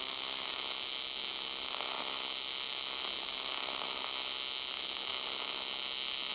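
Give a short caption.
AC TIG welding arc on aluminum from a Longevity Tigweld 200SX.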